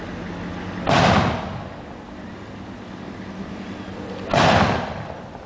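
Kerosene-fuelled bamboo cannon firing twice, about three and a half seconds apart: each shot is a sharp boom that dies away over about half a second.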